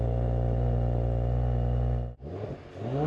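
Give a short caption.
Audi S5's turbocharged V6 cold-starting.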